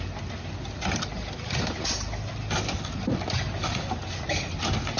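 Hand-cranked fodder cutter chopping dry corn stalks: irregular sharp snaps and clicks, about one or two a second, as the crank turns and the blades cut through the stalks.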